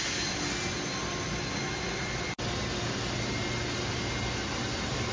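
Steady machine-shop drone: an even hiss with a low hum from running machinery. It cuts out for an instant about two and a half seconds in, and the hum is a little stronger after that.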